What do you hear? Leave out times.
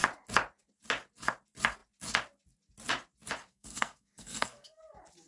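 Chef's knife slicing red cabbage into thin shreds on a bamboo cutting board.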